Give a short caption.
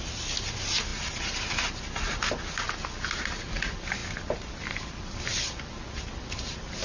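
A sheet of paper being folded and creased by hand: faint, irregular rustling and crinkling, with short sharp clicks as the folds are pressed flat.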